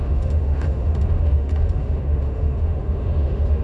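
Steady low rumble of a car driving slowly along a street, engine and tyre noise heard from inside the car.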